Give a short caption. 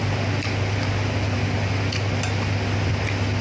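A metal spoon clinking and scraping against a ceramic plate while someone eats, about six short, sharp clicks spread unevenly, over a steady low hum.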